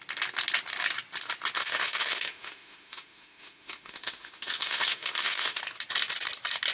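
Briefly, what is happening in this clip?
Thin plastic packet crinkling as it is squeezed and shaken to pour powder out, in two spells of rustling.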